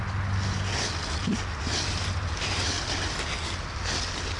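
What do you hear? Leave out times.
Dry fallen leaves rustling and crackling in quick irregular bursts as a beagle noses and shoves them about, covering something in the leaf litter.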